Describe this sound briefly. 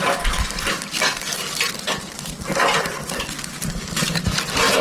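Dry twigs being snapped and crunched by hand and stuffed into a small metal camp stove: irregular crackling and rustling.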